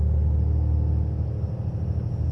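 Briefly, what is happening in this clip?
VDL DB300 Wright Gemini 2 bus driving along, heard from inside the passenger saloon: a steady, loud engine and road rumble.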